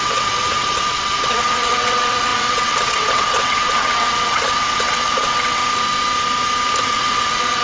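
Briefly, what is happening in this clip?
Computer mouse clicking at irregular intervals over a steady hiss with a constant high-pitched whine.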